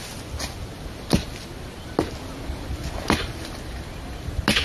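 Four sharp knocks, like chopping strokes, spaced roughly a second apart.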